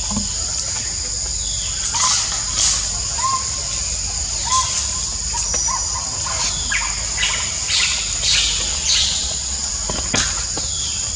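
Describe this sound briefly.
Steady high-pitched insect drone made of two held tones, with short chirps and calls scattered through it and a few sharp clicks.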